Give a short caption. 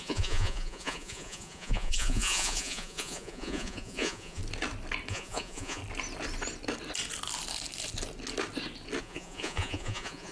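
Close-up mukbang eating of crispy KFC fried chicken: crunchy bites into the coating and chewing, with scattered sharp crackles.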